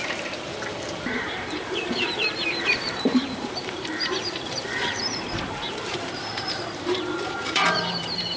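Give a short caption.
Birds calling outdoors.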